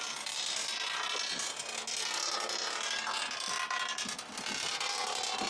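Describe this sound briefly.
Chevrolet 327 small-block V8 running, heard close up in the engine bay, with a busy metallic rattling clatter over the steady engine note.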